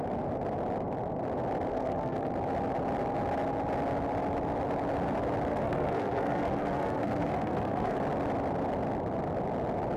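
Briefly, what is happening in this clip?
Kawasaki ZX6R inline-four sport-bike engine at track speed, heard through heavy wind rush on a bike-mounted camera.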